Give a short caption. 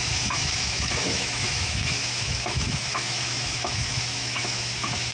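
Squid and vegetables sizzling as they fry in a hot metal pan, stirred with a utensil that clicks and scrapes against the pan now and then.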